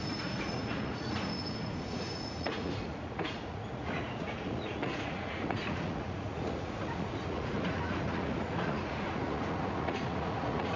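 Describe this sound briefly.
Freight train of container flat wagons (Koki 104 type) rolling past: a steady rumble of wheels with repeated clatter over the rail joints.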